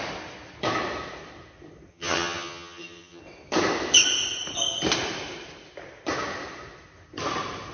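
Badminton rackets striking a shuttlecock in a fast doubles rally: about eight sharp hits roughly a second apart, each echoing in a large hall. A short high squeak comes about three and a half seconds in.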